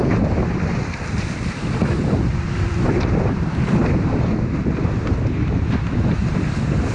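Strong wind buffeting the camera microphone over the rushing water and spray along the hulls of a Diam 24 trimaran sailing fast in 20–25 knots of breeze. The noise is loud and steady, heaviest in the low end.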